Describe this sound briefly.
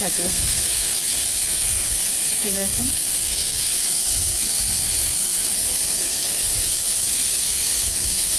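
Climbing perch (koi fish) pieces frying in hot oil in an aluminium karai, giving a steady sizzle that runs without a break.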